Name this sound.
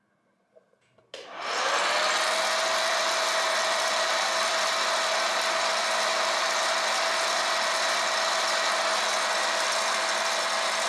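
popcorn machine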